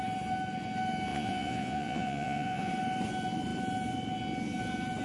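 Tokyo Metro 6000-series electric commuter train (set 6022) passing close by, its wheels rumbling steadily on the rails, with a steady high-pitched tone sounding over the rumble.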